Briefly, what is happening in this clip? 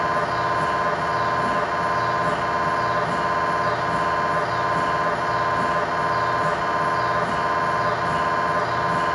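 GE MRI scanner's gradient coils buzzing through a coronal T1 fast spin-echo (FSE-XL) sequence: a loud, steady tone with a regular pulsing beat repeating throughout.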